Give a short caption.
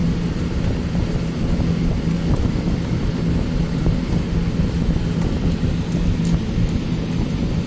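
Steady machine hum and rumble with a constant low tone, with a few faint clicks.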